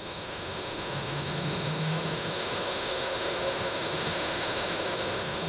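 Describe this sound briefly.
Märklin 3046 model steam locomotive's motor and gearing running on a roller test stand.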